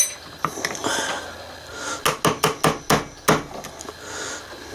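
A fast run of six sharp knocks, like hammer taps, about five a second, coming from someone else working in the workshop. A short clatter comes right at the start.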